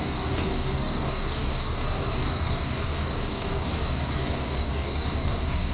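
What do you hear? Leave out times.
Heavy diesel construction machinery running steadily: a Case 752 double-drum roller and a JCB tracked excavator.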